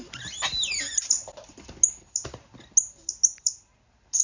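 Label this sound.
monkey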